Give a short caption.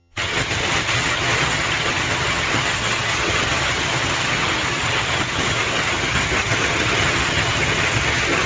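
Small waterfall crashing into a rock pool at close range: a steady, even rush of water.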